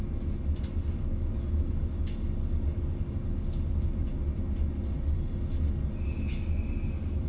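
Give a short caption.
Running noise heard inside a motor car of a JR West 115 series electric train.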